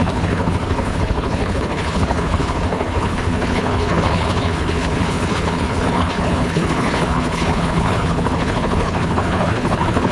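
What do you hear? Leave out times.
Helicopter rotor and turbine running close by, steady and loud with a fast rotor pulse. Late on the low hum grows stronger and steadier as the helicopter lifts off.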